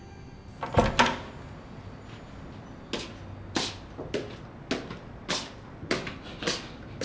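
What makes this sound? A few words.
footsteps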